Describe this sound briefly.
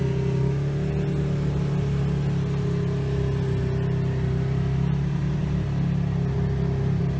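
Engine of the off-road vehicle carrying the camera running steadily at low speed, heard from inside the vehicle as a loud, even drone.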